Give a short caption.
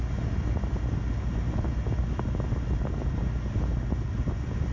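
Ferry's diesel engine running under way, heard inside the passenger cabin as a steady low drone with faint steady hum tones above it. Late on there is a single short knock.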